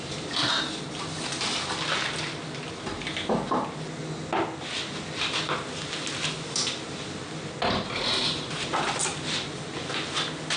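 Terracotta plant pots clinking and knocking as they are lifted off and hung back on a wall rail, in irregular clatters about once a second. A faint steady hum runs underneath.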